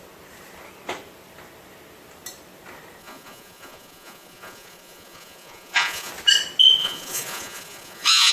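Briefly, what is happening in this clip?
Pet conures giving a few short, harsh squawks and chirps.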